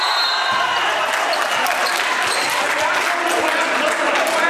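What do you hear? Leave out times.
Live gym sound of a basketball game: sneakers squeaking on the court floor.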